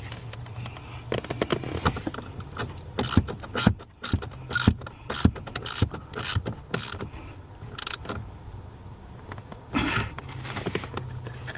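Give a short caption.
Hand ratchet clicking in quick runs of sharp clicks, with knocks of the tool against metal, as the gas pedal assembly's mounting fasteners are tightened. A steady low hum runs underneath.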